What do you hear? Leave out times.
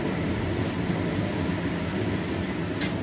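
Dining-table noise.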